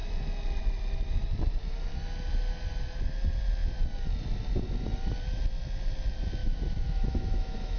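Daiwa Tanacom 750 electric fishing reel winding line up from deep water, its motor whining with a pitch that rises and falls slowly as the load on the line changes. A heavy low rumble from the boat's engine runs underneath.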